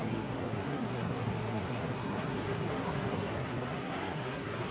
Soundscapes > Nature
Ambiance Ocean Ribeira Grande Loop Stereo 02
Ocean - Close/Medium Recording - Loop Recorded at Ribeira Grande, São Miguel. Gear: Sony PCM D100.
ribeiragrande, relaxation, foam, nature, ocean, seaside, shore, environmental, wind, coastal, ambience, sand, saomiguel, loop, marine, waves, surf, soundscape, sea, fieldrecording, stereo, portugal, natural, water, azores, beach